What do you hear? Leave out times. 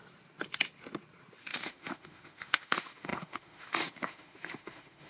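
Cardboard shipping box being torn open by hand.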